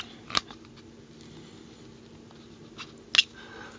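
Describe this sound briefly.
Close-miked chewing: scattered wet mouth clicks and a few short crunches, about half a dozen spread out, over a faint steady hum.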